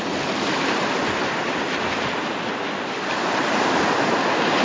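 Sea waves breaking and washing over rocks, a steady rush that swells a little in the last second or two.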